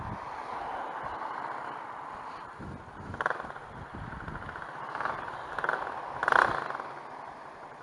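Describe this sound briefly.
Tuned Gilera DNA 180 scooter rolling slowly through a junction, its engine and wind noise picked up by a camera on the bike, with a few brief gusts or knocks.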